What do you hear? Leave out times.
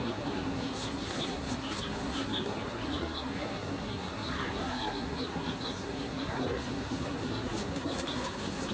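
Mother hen clucking low a few times while her chicks peep again and again in short, high, falling chirps, over a steady low hum.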